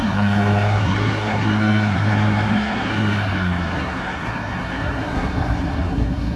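2012 John Deere Z950A zero-turn riding mower's engine running as the mower drives across grass, a steady hum that drops in pitch and fades about three and a half seconds in, leaving a rougher rumble.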